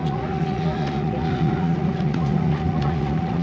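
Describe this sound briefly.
Airbus A320 cabin noise while rolling on the runway.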